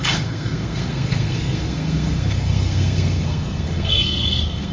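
A vehicle engine running steadily at idle, with a short click near the start and a brief high-pitched tone about four seconds in.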